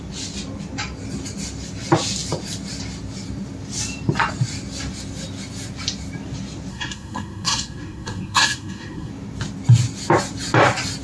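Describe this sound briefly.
Wooden rolling pin knocking and rolling on a round board as paratha dough is rolled out.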